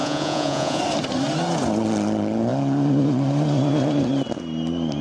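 Rally car engines revving hard at speed, their pitch rising and dipping as the throttle is worked. A brief drop about four and a half seconds in, where the sound cuts from one car to another.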